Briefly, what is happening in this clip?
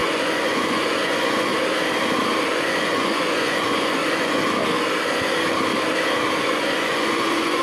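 Electric hand mixer running steadily at one speed, its beaters whisking a batter of eggs, sugar and oil in a bowl.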